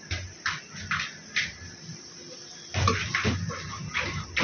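Onions and garlic frying in ghee in an aluminium pot, sizzling, while a metal ladle scrapes and stirs them in a string of short strokes, more of them near the end.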